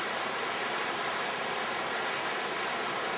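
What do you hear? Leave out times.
Steady rushing of river whitewater breaking over a standing wave in the current, with a faint steady hum underneath.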